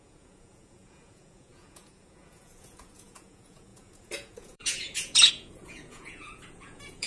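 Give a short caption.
Budgies scuffling at a nest box. Light taps and scratches come first.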